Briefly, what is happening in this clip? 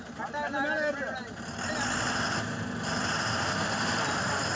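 Diesel engine of a log-laden Ashok Leyland truck revving hard under heavy load on a steep climb.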